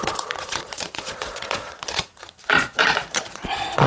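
Deck of oracle cards being shuffled by hand: a rapid run of small papery clicks, then a few louder taps, with a card set down on a wooden table about four seconds in.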